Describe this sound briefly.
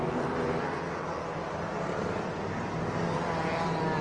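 Several racing scooters' two-stroke engines revving together, their pitches rising and falling and overlapping as they accelerate and brake round the corners.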